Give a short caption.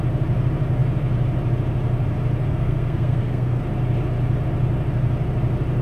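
Steady low rumble of an idling vehicle engine.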